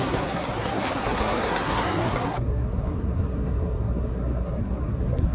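A car driving on a rough lane, with tyre and road noise heard from outside. About two seconds in it cuts suddenly to a low, steady engine and road drone heard inside the car's cabin.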